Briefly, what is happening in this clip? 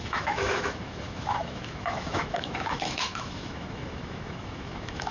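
A dog cracking walnut shells between its teeth and chewing them, with irregular sharp crunches and clicks.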